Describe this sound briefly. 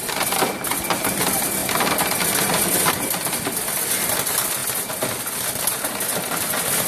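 Meyer optical colour sorter running: a dense, steady rattle of material streaming down the chutes, with rapid clicking from the air-jet ejector valves.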